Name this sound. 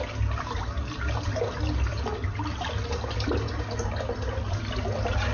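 sink tap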